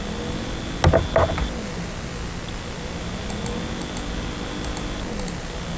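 Computer keyboard clicks: two louder knocks close together about half a second in, then a scatter of light, faint clicks in the second half.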